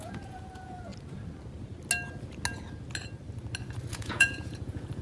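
Metal spoon clinking against a glass bowl of rice: a few sharp, ringing clinks about two and a half, three and nearly four and a half seconds in, with lighter taps between.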